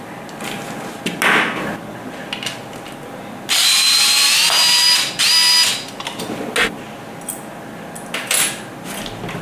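Small cordless electric screwdriver whirring in two bursts, a longer one of about a second and a half and then a short one, backing a screw out of a tape measure's plastic case. Sharp clicks and knocks of the plastic parts being handled come before and after.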